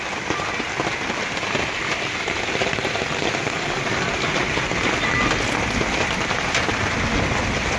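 Steady rain pattering on the tarp overhead, many small drop ticks over an even hiss.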